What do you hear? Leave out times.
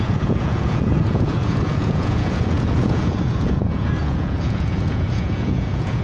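Steady rumble of a moving vehicle heard from on board: engine and road noise while driving along a mountain road.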